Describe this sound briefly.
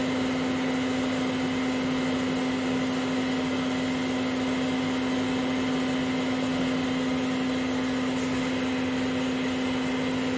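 An old vacuum cleaner running steadily as an air blower, pushing air out through its outlet hose into a large inflatable pool: a continuous motor hum with one strong low tone and an even rush of air.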